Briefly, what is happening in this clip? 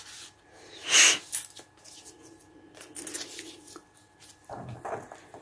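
Paper rustling and crinkling as hands handle and press paper pieces onto a journal page.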